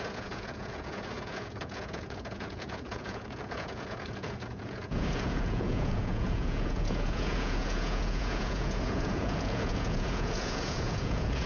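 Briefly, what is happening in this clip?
Rain on a car's roof and windshield, heard from inside the vehicle.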